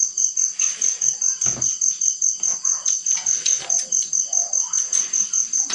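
Cricket chirping steadily in an even, fast pulse of about five chirps a second, with faint clinks of spoons on plates.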